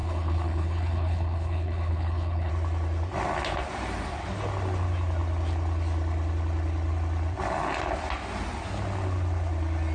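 Mercedes-AMG GT 63 S 4-door's twin-turbo V8 idling with a steady deep rumble, blipped twice about four seconds apart; each short rev ends in a sharp crack from the exhaust.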